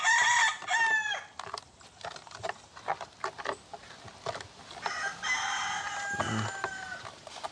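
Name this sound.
rooster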